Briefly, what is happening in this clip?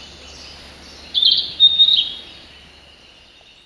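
Male narcissus flycatcher singing.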